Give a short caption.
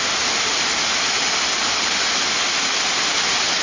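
Waterfall rushing steadily, an even hiss of falling water.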